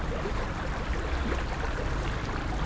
Bahnhofstraße, Bad Berka, Deutschland - Flight Over Stream - Binaural
*Binaural - Please wear headpones.
Flight over a stream in a small city in Germany called Bad Berka..
In the sound: Helicopter engine appearing in the left channel and disappearing in the right channel. Gentle splashes and laps of the stream serve as baseline of the soundscape.
A car engine passes by in the left channel.
Gear: LOM MikroUsi Pro built into binaural encoder and paired with ZOOM F4 Field Recorder.